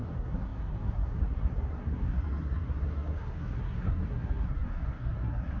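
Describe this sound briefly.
Road traffic on a busy city avenue, cars passing now and then, heard over a steady low wind rumble on the microphone of a moving bicycle.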